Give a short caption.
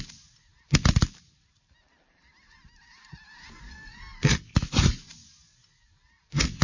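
A volley of shotgun blasts from several hunters firing together.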